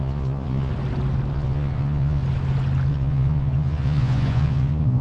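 Small waves washing onto a sandy shore, swelling a couple of times, over a steady low engine hum that grows slightly louder.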